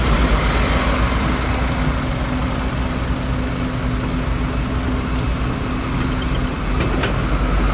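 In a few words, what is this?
bus engine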